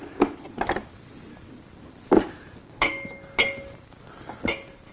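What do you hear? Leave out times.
Irregular clicks, knocks and clinks of hands and parts at work on a Honda CRF450R carburetor, as its rubber vent lines are pulled free of their holders.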